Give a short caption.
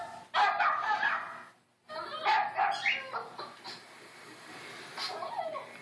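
Small dogs barking and yipping in a video played through an iPad's speaker.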